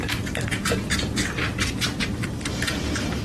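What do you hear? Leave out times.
Bobcat kittens suckling from feeding bottles.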